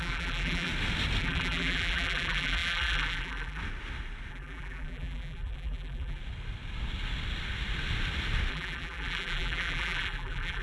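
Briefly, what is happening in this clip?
Airflow rushing over an action camera's microphone during paraglider flight.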